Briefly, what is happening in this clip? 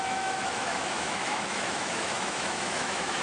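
Swimmers splashing through a freestyle race, a steady rushing noise echoing in an indoor pool hall.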